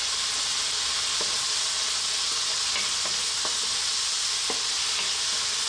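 Chopped onion, garlic, ginger, tomato and green chillies sizzling steadily in hot olive oil in a wok. From about a second in, a wooden spatula stirs them, with occasional light scrapes and knocks against the pan.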